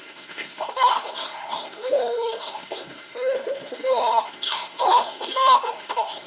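Six-month-old baby laughing in short bursts, one after another.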